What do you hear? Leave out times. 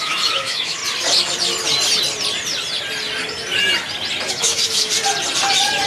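Many caged domestic canaries chirping and twittering together, a dense stream of quick high chirps overlapping one another.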